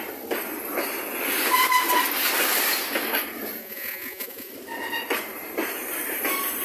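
Freight train of covered hopper cars rolling past close by: steel wheels clattering on the rails, with sharp clicks as wheels cross rail joints. Short high squeals from the wheels come about one and a half seconds in and again near the end.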